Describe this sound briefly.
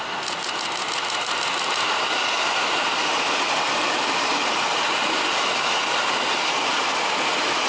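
E653 series electric train passing at speed.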